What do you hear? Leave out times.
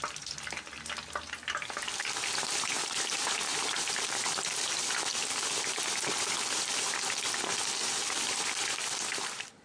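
Potato-starch-coated chicken pieces deep-frying in hot oil: scattered pops and crackles as the pieces go in.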